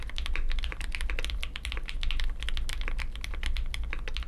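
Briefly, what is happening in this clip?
Continuous typing on a Polaris gasket-mount keyboard with a polycarbonate plate, lubed Gateron Ink V2 black linear switches and GMK keycaps: an unbroken stream of keystrokes with a soft bottom-out and a deeper sound.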